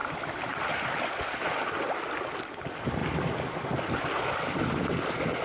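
Shallow seawater sloshing and trickling steadily over rocks at the water's edge, with a few small splashes.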